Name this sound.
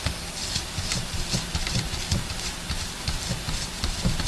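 handling noise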